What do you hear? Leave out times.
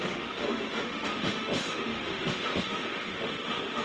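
Express train's passenger coaches running through at speed on the adjacent track.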